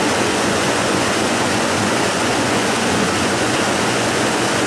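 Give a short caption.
Waterfall: a steady, unbroken rush of falling water, an even hiss with little deep rumble.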